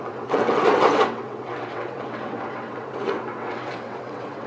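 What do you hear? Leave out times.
Bench drill press motor running with a steady hum while the bit cuts into an aluminium flange plate.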